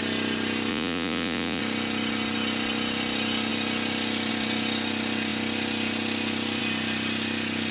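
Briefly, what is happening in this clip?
Crawler-mounted pneumatic rock drill rig running steadily under load, its drill hammering down into rock over a constant engine hum.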